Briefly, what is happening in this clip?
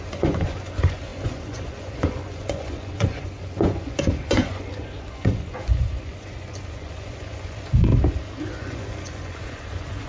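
A spatula pressing and scraping tomatoes and egg in a nonstick frying pan, knocking against the pan irregularly, over the steady sizzle of the simmering tomato juices; the tomatoes are being pressed down to break them up as they stew soft.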